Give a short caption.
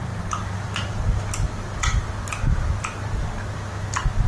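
Close-up chewing of fish cake: sharp, wet mouth clicks and smacks at irregular intervals, about nine in all, with a few dull low thumps and a steady low hum underneath.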